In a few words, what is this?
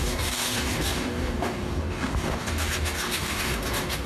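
sandpaper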